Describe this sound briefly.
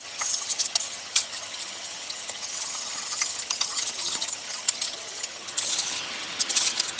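Hand work on white foam.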